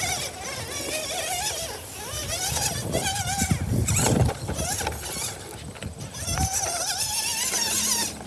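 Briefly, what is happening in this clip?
Redcat Everest-10 RC rock crawler's electric motor and gears whining, the pitch rising and falling again and again as the throttle is worked while it climbs over rocks.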